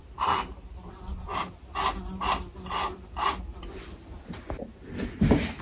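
Crankshaft of a Stuart 10V model steam engine turned by hand in its new phosphor bronze bearings: a faint dry rubbing scrape about twice a second. A light knock near the end.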